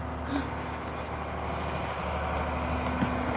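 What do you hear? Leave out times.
Front-loading garbage truck's diesel engine running steadily and growing gradually louder, with a few faint knocks.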